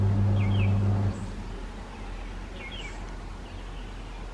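A bird giving short high chirps, twice in quick pairs, over outdoor ambience. A steady low hum stops about a second in.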